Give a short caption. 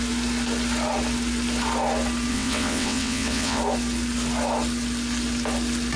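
Rice pilaf sizzling and simmering in a pan while it is stirred with a plastic slotted spoon.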